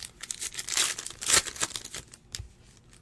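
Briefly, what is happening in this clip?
A stack of glossy trading cards being flipped through by hand.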